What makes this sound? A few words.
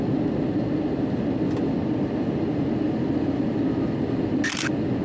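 camera shutter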